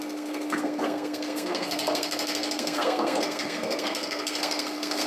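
Paternoster lift's drive machinery running: the electric motor and Flohr gear drive give a steady hum under a fast, even mechanical ticking, with a few louder knocks.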